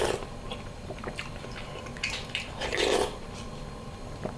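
A man slurping borscht off a wooden spoon, twice: at the start and about three seconds in, with small chewing and mouth clicks in between.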